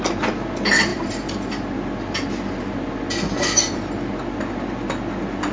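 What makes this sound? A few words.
palette knife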